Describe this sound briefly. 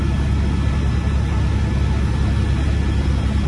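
Helicopter cabin noise in flight: a steady, loud low rumble from the engine and rotor, with a faint high whine over it.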